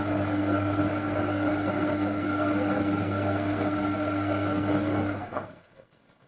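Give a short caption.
Gorenje WA 50050 front-loading washing machine tumbling its wet wash load: a steady motor hum with the swish of laundry and suds in the drum.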